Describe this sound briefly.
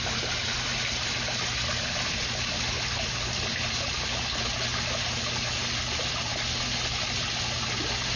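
Koi pond waterfall splashing and trickling steadily, an even, unbroken rush of water, with a steady low hum beneath it.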